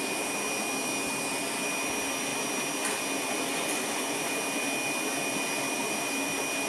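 Steady machine whir with a thin, constant high whine, even in level throughout.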